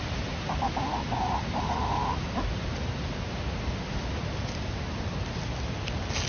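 A domestic hen calling: a quick series of short clucks running into a couple of longer notes, starting about half a second in and lasting under two seconds. A few brief scratchy crackles near the end.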